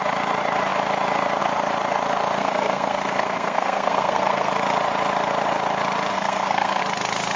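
Boat engine running steadily with a constant drone.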